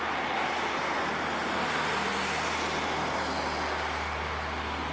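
Airbus A320's jet engines running at taxi power as the airliner rolls past: a steady, even rush of engine noise with a low hum underneath.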